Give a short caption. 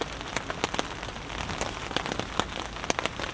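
Heavy rain falling steadily on the fabric of a pop-up tent, heard from inside: a constant hiss with many separate drops striking the canopy.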